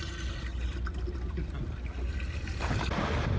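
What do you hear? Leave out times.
Sportfishing boat underway: a steady low engine drone with water rushing past the hull.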